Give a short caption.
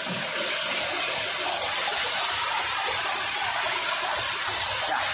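Small waterfall and stream rushing over rocks: a steady, even wash of water.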